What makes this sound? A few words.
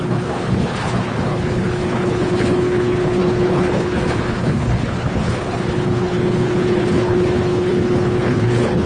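traffic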